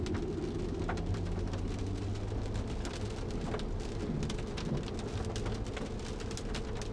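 Rain ticking on the windshield and roof of a 2007 BMW 335i, heard inside the cabin while driving, over the steady low hum of the engine and the hiss of tyres on a wet road.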